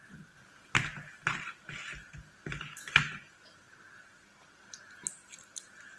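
A metal fork cutting down through a whipped-cream cake, with about six sharp clicks as it strikes the cake board beneath. A few fainter small clicks follow near the end as a forkful is lifted and eaten.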